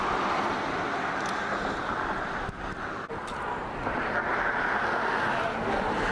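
Steady road traffic noise from cars passing on the highway bridge alongside, easing briefly a little past two and a half seconds in.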